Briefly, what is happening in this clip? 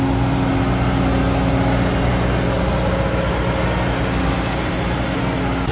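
Diesel engines of a Claas Crop Tiger 40 tracked rice combine harvester and a John Deere 4WD tractor running steadily.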